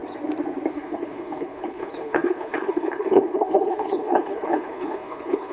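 Steady murmur of a large crowd of many voices blending together, with a few faint ticks.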